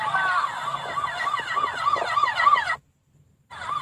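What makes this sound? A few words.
siren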